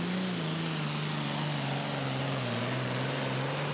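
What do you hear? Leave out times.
John Deere 6030 Super Farm pulling tractor's turbocharged diesel running flat out under the load of the sled, its pitch wavering slightly.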